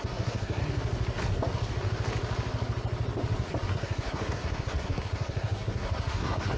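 Motor scooter riding along a dirt road: a steady, low, rapidly pulsing rumble of the engine and travel.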